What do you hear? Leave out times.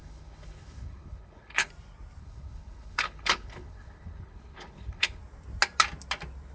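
Scattered metallic clinks and taps of tools on the rear brake drum and hub, over a low background rumble.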